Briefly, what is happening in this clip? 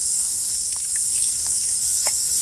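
Steady high-pitched insect chorus from the bush, with faint short trickles and splashes of shallow running water around bare feet standing in a stream over the track.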